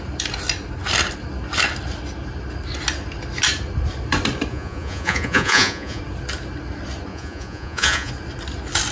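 Toy cars clicking and clacking lightly as hands pick them up and handle them among a collection of other toy cars: scattered short taps, the loudest about five and a half seconds in.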